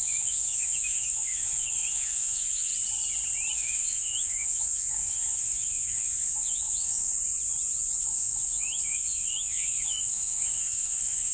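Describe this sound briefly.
Steady, high-pitched chorus of crickets, with birds chirping and calling over it.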